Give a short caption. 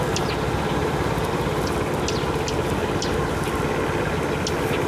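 Long-tail boat engine running steadily as the boat crosses the water, a constant drone, with short high chirps scattered over it.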